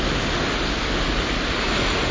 audresseles, meeresufer bei ebbe, brandungswind
am meeresufer bei ebbe, morgens, die wellenamplituden in rauschigen intervallen, dazu stetiger auflandiger wind
fieldrecordings international:
social ambiences, topographic fieldrecordings